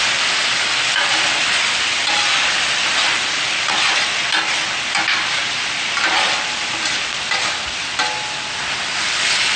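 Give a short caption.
Thin-sliced flank steak in teriyaki marinade sizzling steadily on a hot flat top griddle as the sauce cooks down.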